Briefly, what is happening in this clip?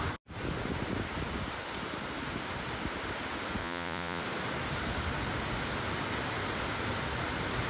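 Heavy monsoon downpour: a steady, dense hiss of rain pouring down.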